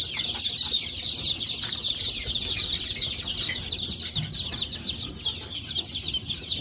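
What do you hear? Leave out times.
A brood of young chicks peeping without pause, many high, short cheeps overlapping into a steady chorus.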